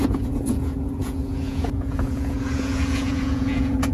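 A sharp click right at the start, then a few faint taps, as a hand handles a small aluminium SSD enclosure and its USB cable in a car's console storage bin. A steady low hum runs underneath.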